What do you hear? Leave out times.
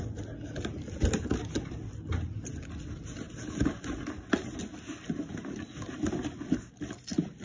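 A Labrador working at a cardboard box with its mouth and nose, tugging at the packing tape: irregular scraping, rustling and tapping on the cardboard.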